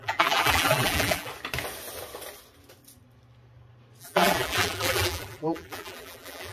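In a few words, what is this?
coin pusher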